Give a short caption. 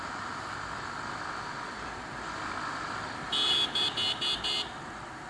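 Wind rush and engine of a Bajaj Pulsar motorcycle riding at about 60 km/h.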